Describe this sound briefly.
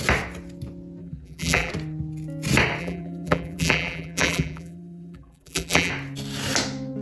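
Chef's knife slicing through a peeled raw onion and striking a bamboo cutting board.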